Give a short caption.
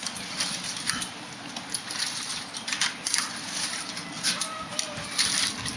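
Aluminium front-wheeled walker rattling as it is pushed along concrete, its wheels rolling and tennis-ball glides scraping, with shuffling footsteps. The clicks and scrapes come irregularly and often.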